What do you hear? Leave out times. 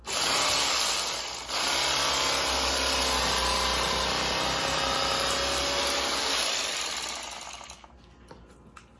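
Bubba Blade electric fillet knife with reciprocating blades running as it cuts into a crappie.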